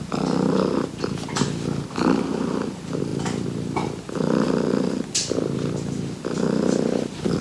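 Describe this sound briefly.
Tabby-and-white cat purring close to the microphone.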